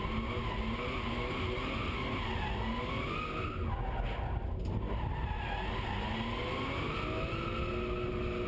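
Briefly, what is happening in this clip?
BMW E36 M3's straight-six engine heard from inside the cabin while drifting, the revs climbing again and again, over the squeal of the sliding tyres.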